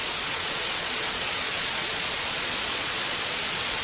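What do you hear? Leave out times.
Loud, steady static hiss like white noise, the sound of a corrupted stretch of the recording. It starts and ends abruptly.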